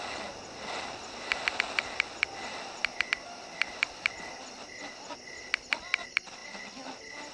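Phone touchscreen keyboard click sounds, short sharp ticks coming in quick runs of two to five as a message is typed, with pauses between runs. Behind them runs a steady faint pulsing chirp like crickets.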